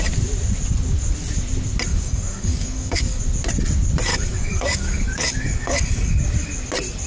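Steady high chirping of crickets, with several sharp clicks at uneven intervals from a steel knife knocking and scraping against the rim and surface of an aluminium pan of halwa as it is smoothed.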